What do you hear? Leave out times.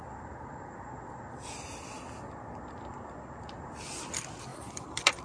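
A scatter of small mechanical clicks and short scrapes over a steady low background rumble.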